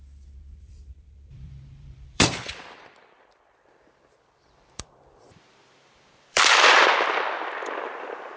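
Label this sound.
shotgun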